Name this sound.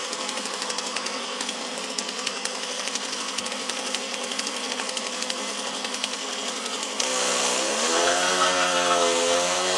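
engine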